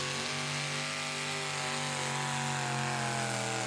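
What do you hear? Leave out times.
Modified mini truck engines running hard at high revs while pulling a weight-transfer sled.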